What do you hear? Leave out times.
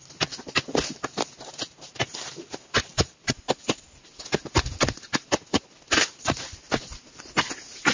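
Hand hoe chopping and scraping into burnt, ash-strewn soil.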